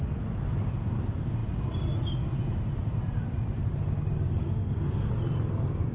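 Street traffic dominated by motorcycle-sidecar tricycles and motorbikes running close by: a steady, loud low engine rumble, with a few faint high chirps over it.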